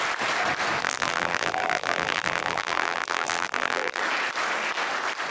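Audience applauding, many hands clapping steadily.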